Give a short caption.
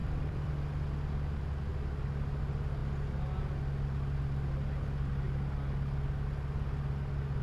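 Sling TSi's Edge Performance Rotax-based aircraft engine catches and runs steadily, propeller turning.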